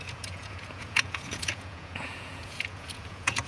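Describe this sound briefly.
Irregular light clicks and taps of a test light's probe and fingers against the plastic fuses and fuse box of a car, as the fuses are checked one by one for power. A steady low hum runs underneath.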